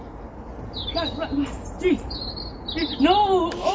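Small birds chirping in the background, a few short high chirps, while children's voices call out and someone counts "three".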